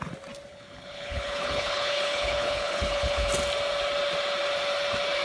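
A small motor running with a steady high whine over a rushing hiss, the hiss building up about a second in.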